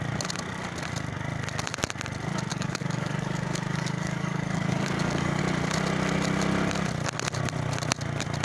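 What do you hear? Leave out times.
Small motorcycle engine running while riding.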